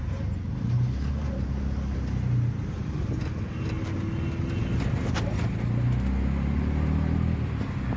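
Auto-rickshaw's small engine running steadily under way, a loud low drone heard from inside its open passenger cabin, mixed with road and traffic noise.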